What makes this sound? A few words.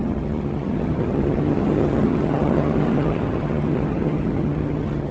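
rumble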